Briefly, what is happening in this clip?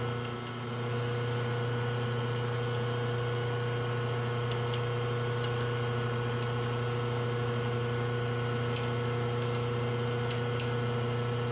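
Steady low machine hum with faint, sharp ticks scattered through it, about ten in all, as the point of a hobby X-Acto knife picks rollover burrs out of the grooves between a starter armature's copper commutator segments. The burrs are cleared because they would short the segments.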